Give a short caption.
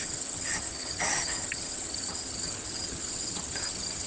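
Steady outdoor chorus of insects trilling, one rapidly pulsing and another higher and continuous.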